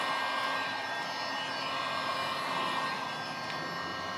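Electric heat gun running steadily: a fan whine over rushing air, blowing hot air onto vinyl wrap to soften it for peeling. It gets slightly quieter about three seconds in.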